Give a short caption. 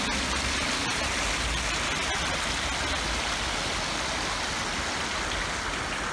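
Shallow river water flowing and spilling over a low concrete step, a steady rushing hiss.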